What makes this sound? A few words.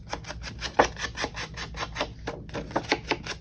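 ink pad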